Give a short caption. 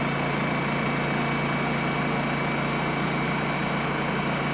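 Portable band sawmill's gasoline engine running steadily.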